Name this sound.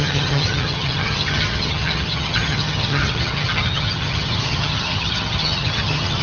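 insects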